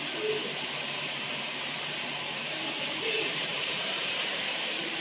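A steady hissing noise with no clear source, with a few faint brief tones in the background.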